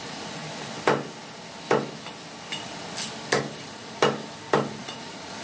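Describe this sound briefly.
Heavy cleaver chopping a whole chicken into pieces on a wooden log chopping block.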